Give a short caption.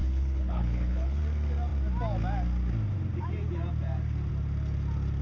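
Jeep Cherokee XJ engine running under load as it crawls up a rock ledge.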